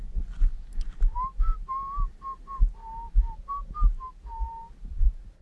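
A person whistling a short tune: about a dozen clear notes around the same middle pitch, each slightly gliding, stopping about a second before the end. Under it, regular low thuds of footsteps on soft sand.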